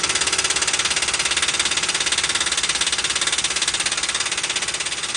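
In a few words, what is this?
impact wrench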